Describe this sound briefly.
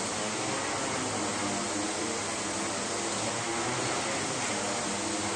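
A hexacopter's six electric motors and propellers whir steadily in flight, a loud even drone with a broad hiss. The propeller tones waver slightly in pitch as the PID attitude controller varies motor speeds to hold the craft level against pushes.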